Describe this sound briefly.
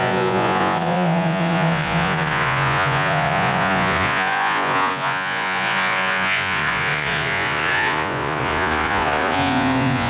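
Cars driven hard on a race track, engines revving up and falling in pitch as they pass.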